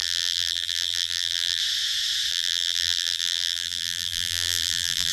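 Steady high-pitched insect chorus, a dense shrill drone from many insects calling at once without a break.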